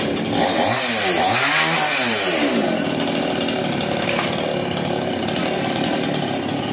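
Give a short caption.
Petrol chainsaw running steadily while cutting wood.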